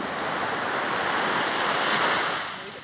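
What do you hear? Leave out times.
Sea waves breaking.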